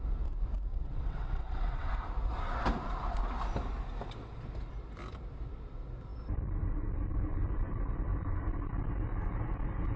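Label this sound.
car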